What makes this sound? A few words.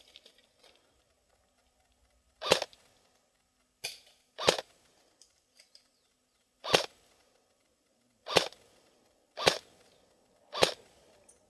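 airsoft gun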